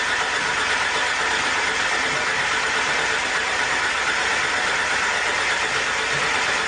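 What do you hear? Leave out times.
A turbocharged Jeep Wrangler's engine is cranked steadily by its starter motor without firing, because the crank sensor is unplugged: a priming crank to push oil through the new turbo before first start.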